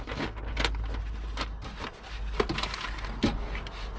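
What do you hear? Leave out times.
Self-adhesive decorative film being handled and smoothed by hand over a wet mirror, pressing out air bubbles: irregular rubbing and crinkling with scattered soft taps and clicks.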